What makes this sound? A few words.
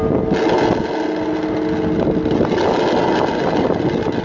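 bell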